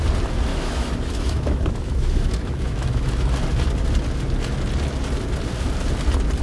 wermelskirchen: zur mühle - the city, the country & me: car drive in the rain
heavy rain showers, car drive in the rain
the city, the country & me: june 18, 2011
Germany, 18 June